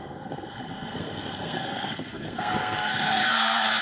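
A children's mini bike running across the field, a buzzing motor note that grows louder and higher about two and a half seconds in, then drops off sharply just before the end.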